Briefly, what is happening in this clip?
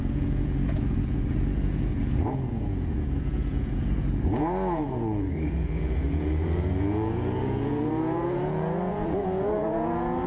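Inline-four sport motorcycle engine idling at a stop with a short throttle blip.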